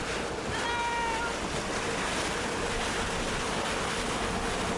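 Water rushing and wind buffeting from a boat under way, over a steady engine hum. About a second in comes a short high-pitched call.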